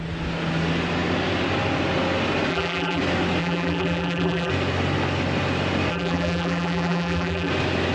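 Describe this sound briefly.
Toyota 4x4 truck's engine pulling steadily on a steep rough track.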